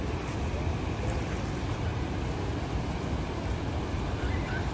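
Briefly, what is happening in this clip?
Steady rush of the fast, churning Rhine below the Rhine Falls, with a low rumble of wind on the microphone.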